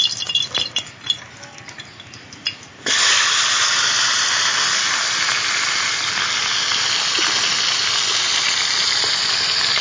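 A few faint clicks and knocks, then about three seconds in a sudden loud sizzle as a katla fish head goes into hot mustard oil in an aluminium kadai. It keeps frying with a steady hiss.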